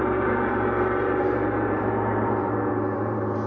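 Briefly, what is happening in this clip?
A few short knocks.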